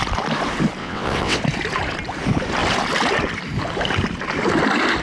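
Wind buffeting the microphone over lapping lake water at the shoreline, with scattered knocks and a sharp one about one and a half seconds in.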